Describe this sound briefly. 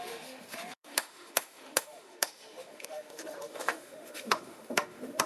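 Hammer blows on the wooden braces of a timber frame.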